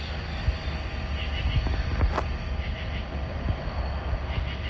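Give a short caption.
Low, steady rumble of an approaching Norfolk Southern freight train led by EMD SD60E diesel locomotives, slowly growing louder.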